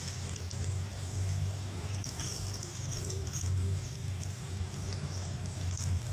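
Dry leaves and a mesh crab net rustling and crackling as the net is handled over leaf litter, with a sharp click near the end.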